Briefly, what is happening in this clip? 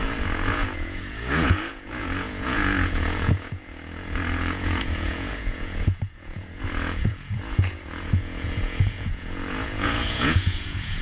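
Dirt bike engine heard from on board, revving up and dropping off the throttle again and again as it is ridden hard over rough ground, with frequent knocks, scrapes and rattles from the bike striking bumps and roots, over a heavy low rumble.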